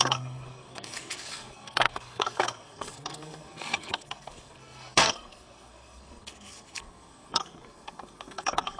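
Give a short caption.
Antique hand-crank sewing machine and its wooden case being handled.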